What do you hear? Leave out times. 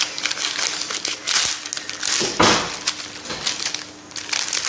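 Plastic instant-noodle packet and its seasoning sachets crinkling and rustling as they are handled and cut open with scissors, in irregular bursts.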